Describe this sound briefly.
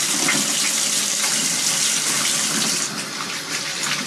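Kitchen sink faucet running as hands are washed under the stream.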